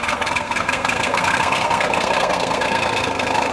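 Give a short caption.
Mercury outboard motor running steadily with its cowling off, its propeller shaft driving a hydraulic dynamometer for an output test. The engine has just fired up and holds an even speed throughout.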